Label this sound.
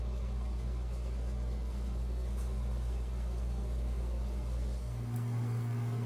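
hum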